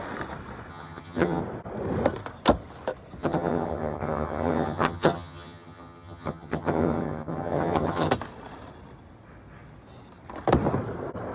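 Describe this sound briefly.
Skateboard wheels rolling and scraping as the board slides along the top edge of a ramp, with many sharp clacks of the board hitting the ramp and ground.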